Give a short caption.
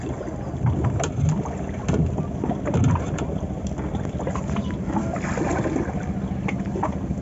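Small wooden boat on open water: water lapping at the hull, with scattered light knocks and a few soft thumps from handling the line on the boat.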